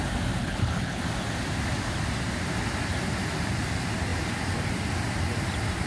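Steady splashing of a public fountain's water jets falling into its basin, over a low rumble.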